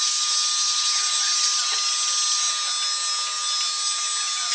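Engine valve being lapped into its seat in a Mercedes OM651 diesel cylinder head by a power-driven lapping tool: a steady motor whine over a gritty grinding hiss, cut off suddenly near the end.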